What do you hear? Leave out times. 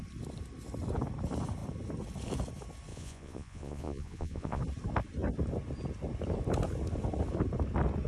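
Wind buffeting the microphone.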